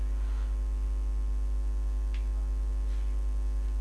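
Steady electrical mains hum with a stack of steady overtones, and two faint clicks, one just after the start and one about halfway.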